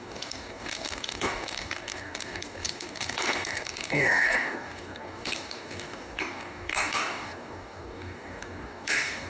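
Plastic drink bottle handled and drunk from: scattered sharp clicks and crinkles of the plastic, with a longer rushing swell about three seconds in.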